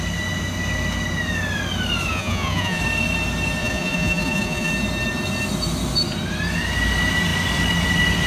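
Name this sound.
electric train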